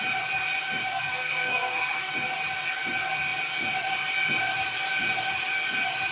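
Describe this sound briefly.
A UV flatbed printer running while printing: a steady whine of several pitches over a hiss from its motors and fans as the print carriage moves back and forth.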